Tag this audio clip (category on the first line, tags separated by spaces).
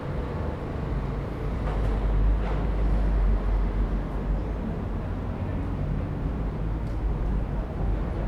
Soundscapes > Urban
city urban